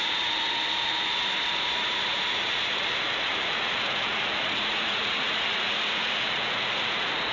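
Radio-controlled model airplane's motor and propeller heard from a camera mounted on the plane in flight: a loud, steady rush of wind and propeller noise with a thin whine that drifts slightly in pitch.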